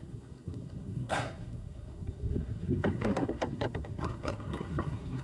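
Irregular knocks and clicks of gear being handled in a canoe, over a low rumble, with a short rustle about a second in.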